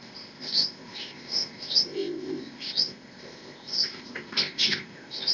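Small birds chirping faintly in scattered short, high chirps, with a few sharp clicks about four and a half seconds in.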